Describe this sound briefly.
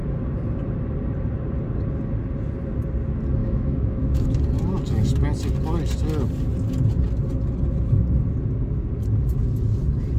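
Steady low rumble of a moving car's road and engine noise heard inside the cabin.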